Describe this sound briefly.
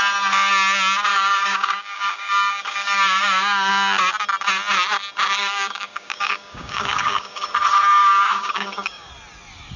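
Oscillating multi-tool buzzing as its blade cuts away the plastic inside a car alarm siren's case, its pitch wavering as the blade bites.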